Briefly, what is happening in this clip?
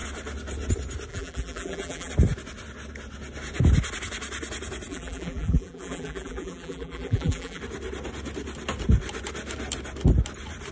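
Horsehair brush buffing the smooth leather of a vintage Coach handbag: a steady bristly scrubbing.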